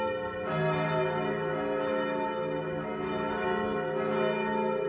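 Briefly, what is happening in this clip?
Lund Cathedral's church bells ringing together in a continuous peal, calling to High Mass.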